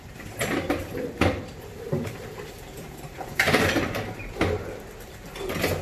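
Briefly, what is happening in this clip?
Mice scrambling over a glass tank trap and a row of aluminium beer cans: irregular clicks, taps and knocks of claws and bodies on glass and metal.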